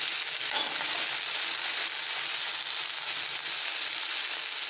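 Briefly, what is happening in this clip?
Chopped okra frying in hot oil in a kadai: a steady sizzle.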